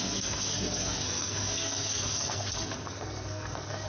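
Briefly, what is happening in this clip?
Pot of dry-bean stew with sucuk boiling hard: a steady bubbling and hiss.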